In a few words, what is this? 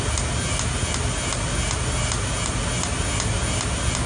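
strobe light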